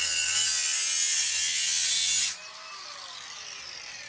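AEG cordless angle grinder cutting through copper pipe held in a vise, a loud high grinding hiss. About two and a half seconds in, the cut stops abruptly and the disc spins down with a falling whine.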